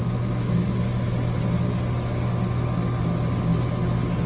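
Steady low hum of a running machine, unchanging throughout.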